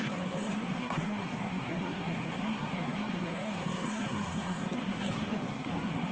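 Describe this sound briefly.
Steady low mechanical rumble and hum from unseen machinery.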